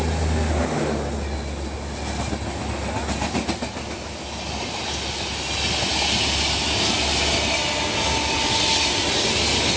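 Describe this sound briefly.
Rajdhani Express passing at speed behind a WAP-7 electric locomotive.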